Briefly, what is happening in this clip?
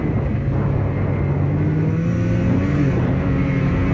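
Two-stroke snowmobile engine running under way through snow, revving up and easing off several times as the throttle changes.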